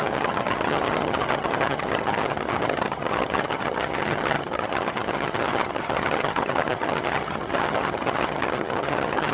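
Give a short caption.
Steady rush of wind and motor noise from a scooter cruising at highway speed, the wind buffeting the microphone evenly and without a break.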